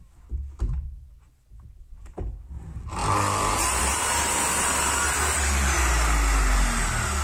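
A few knocks as a wooden board is set against the saw fence. About two and a half seconds in, an electric compound miter saw starts suddenly and cuts across the board. Its motor then winds down with a falling tone near the end.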